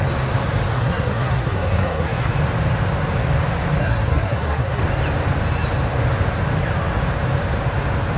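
Outdoor forest ambience: a steady low rumble under a thin, high insect drone, with three short, high chirps about one, four and eight seconds in.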